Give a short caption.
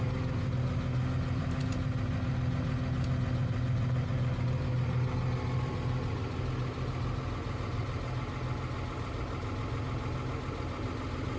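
New Holland T7.270 tractor's six-cylinder diesel engine idling steadily, heard from inside the cab.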